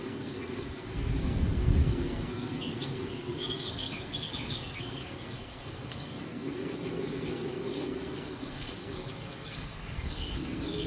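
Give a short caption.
Open-air ambience: small birds chirping in short clusters now and then, over a steady low hum and a few brief low rumbles.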